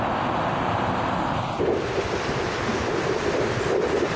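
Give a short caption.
Rubber-tyred Montreal Metro train running past a station platform.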